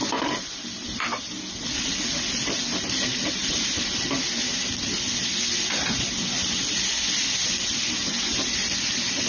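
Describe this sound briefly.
Pork sizzling as it is stir-fried in a small nonstick saucepan on a gas stove.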